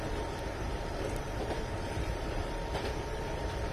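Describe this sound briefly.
Keihan 600 series two-car train running at about 55 km/h, heard from inside the driver's cab.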